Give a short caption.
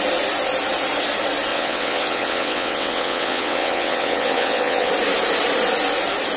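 Hand-held hair dryer running, blowing over foam hair curlers.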